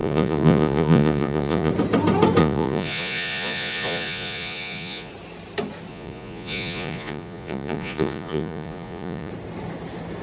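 Metal lathe running with a steady hum and dense rapid clicking, then a loud hiss for about two seconds. After that come scattered metallic clinks and scrapes as a steel gear is fitted into the jaws of a four-jaw lathe chuck.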